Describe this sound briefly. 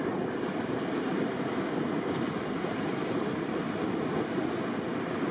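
Heavy snow-clearing machinery running steadily: a loud, continuous rumbling noise with no clear pitch.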